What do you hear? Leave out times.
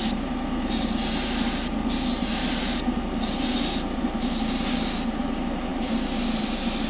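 Spray booth fan running with a steady hum, while an airbrush hisses in short stop-start bursts as a pearl white coat is sprayed.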